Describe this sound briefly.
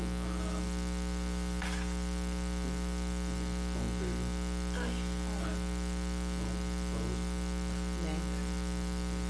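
Steady electrical mains hum picked up by the meeting's microphone and recording system, a low buzz with a stack of evenly spaced overtones. Faint, low voices murmur now and then under it.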